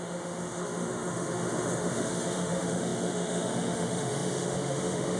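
An engine idling, a steady low hum that gets a little louder over the first two seconds and then holds even.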